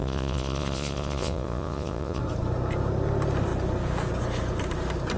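HAL Dhruv helicopter running on the ground: a steady low rumble from its engines and rotor, with scattered light clicks.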